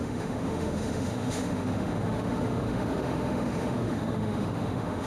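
Mercedes-Benz Citaro C2 city bus's engine running at idle, a steady low hum that grows a little louder towards the middle and eases off near the end.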